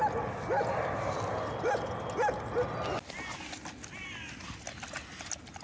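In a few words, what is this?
dog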